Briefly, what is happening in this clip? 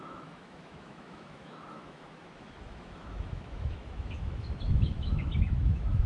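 Outdoor river ambience.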